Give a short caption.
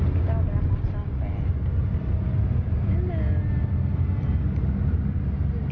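Steady low rumble of engine and road noise inside a car's cabin, with faint voices underneath.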